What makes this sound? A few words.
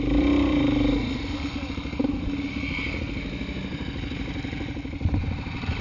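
motorcycle engine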